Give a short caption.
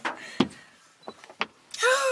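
A grizzly bear's paws and claws knocking against a car's body and side window, heard from inside the cabin.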